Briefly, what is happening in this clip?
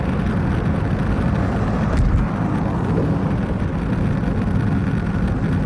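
Steady wind rush and tyre-on-road noise on a handlebar-mounted camera's microphone from a bicycle riding along a highway, with traffic in the background.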